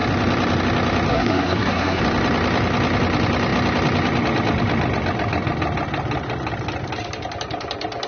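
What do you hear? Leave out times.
Lister diesel engine, just started with its starting handle, running steadily.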